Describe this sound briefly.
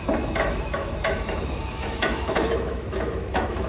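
Irregular metallic clicks, clinks and knocks from metal parts of a hand-screw book press being worked, over a steady low background noise.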